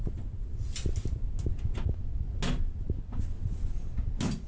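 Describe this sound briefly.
PC case side panel being lowered onto the chassis and fitted into place: a run of knocks and thumps.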